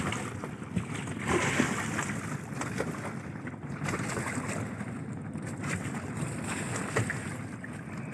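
Wind on the microphone and sea noise aboard a small fishing boat, with a few scattered knocks.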